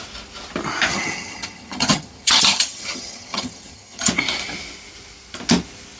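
Pneumatic pin nailer firing pins into pine boards: a few sharp shots with pauses between, the loudest about two and a half seconds in.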